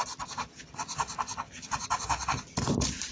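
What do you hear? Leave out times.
Scratch-off lottery ticket being rubbed with a small scraper: a fast run of quick, faint scraping strokes across the card's coating.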